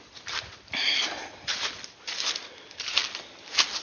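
Footsteps crunching through dry leaf litter on a forest floor, an uneven stride about two steps a second, with a brief louder sound about a second in.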